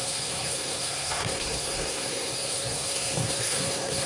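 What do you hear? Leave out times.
Bissell AeroSwift vacuum cleaner running steadily, with scattered sharp clicks and crackles as debris is sucked up.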